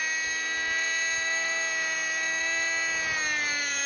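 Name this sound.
RC helicopter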